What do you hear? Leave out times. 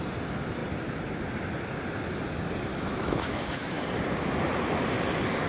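Ocean surf breaking and washing up the beach, with wind buffeting the microphone.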